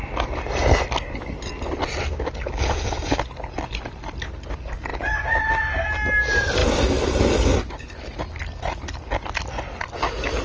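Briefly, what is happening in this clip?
Ramen noodles slurped loudly in repeated bursts, with chewing between them.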